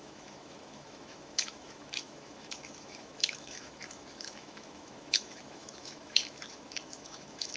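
Crispy breaded chicken nugget being bitten and chewed close to the microphone: a series of sharp, irregular crunches starting about one and a half seconds in, over a steady faint hiss.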